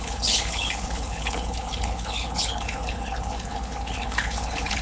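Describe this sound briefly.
Tilapia frying in hot oil in a pan: steady sizzling with scattered small pops and crackles.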